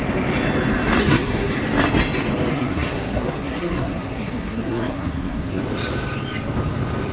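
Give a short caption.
SNCF X 3800 'Picasso' diesel railcar running on the rails, its engine hum growing louder as it approaches and passes close by.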